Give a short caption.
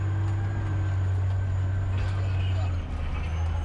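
Caterpillar D10T dozer's C27 V12 diesel engine running steadily under work, heard from inside the cab: a deep constant drone that swells a little at times, with a faint high whine that comes and goes.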